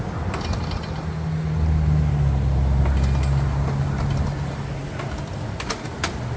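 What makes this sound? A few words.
engine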